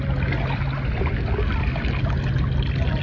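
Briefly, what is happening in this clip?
Water sloshing and swirling around a person wading waist-deep while working a metal sand scoop, with small splashes and a steady low hum underneath.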